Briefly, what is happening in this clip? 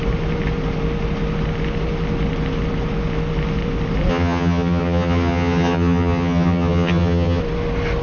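Ikarus 250.12 bus's hydraulic power-steering pump whining steadily over the diesel engine at idle. Several times the engine is revved briefly, and the whine rises in pitch with the engine rumble and falls back.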